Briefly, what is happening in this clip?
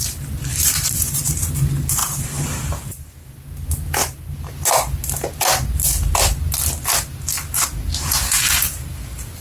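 Hands squishing and pressing slime, making many sharp, irregular wet pops and clicks, with slime full of small foam beads crackling as it is squeezed.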